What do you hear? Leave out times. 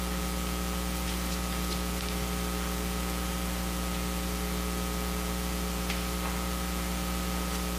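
Steady electrical mains hum in a quiet room, with a few faint clicks scattered through it.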